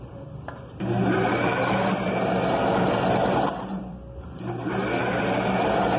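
Electric motor of a belt-driven kite-line winding machine running, spinning a can spool to wind kite line onto it. It starts about a second in as a steady hum, eases off briefly around four seconds, then runs up again.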